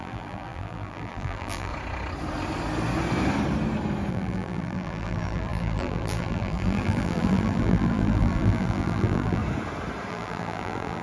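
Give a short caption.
Mack LR garbage truck with a Heil Odyssey automated body at work.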